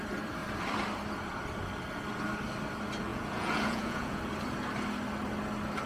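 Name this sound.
diesel engine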